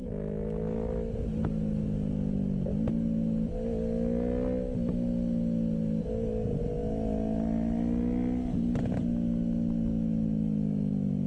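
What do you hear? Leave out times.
Yamaha YZF-R3's parallel-twin engine through an aftermarket M4 exhaust, heard onboard while riding.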